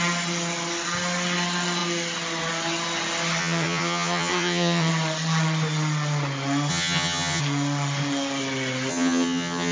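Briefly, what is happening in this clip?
DeWalt random orbital sander running continuously on a wooden stair tread with coarse 40-grit paper, sanding down the wear.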